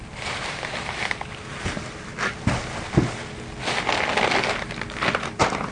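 Plastic bag crinkling and rustling as it is handled, in irregular swells, with a few sharp knocks.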